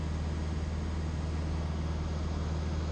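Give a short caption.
Light aircraft's engine and propeller droning steadily in flight, heard inside the closed cockpit, with a deep, even hum and rushing air noise over it.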